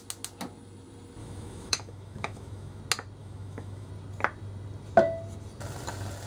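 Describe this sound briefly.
Kitchen knife chopping on a wooden cutting board in single strokes.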